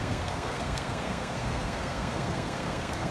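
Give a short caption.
Heavy rain falling steadily, an even hiss of water on roofs and surfaces.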